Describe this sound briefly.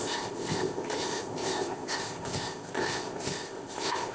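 Black sesame seeds being stirred and scraped around a pan as they dry-roast: quick, repeated rasping strokes of a spatula against the pan and seeds, with a steady hum underneath.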